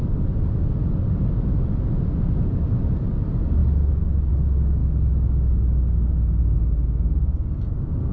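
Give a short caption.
Inside the cabin of a 2005 Audi A6 2.4 accelerating at speed: the 2.4-litre V6 pulls with a faint engine tone that rises slowly, over a steady low rumble of tyres and road.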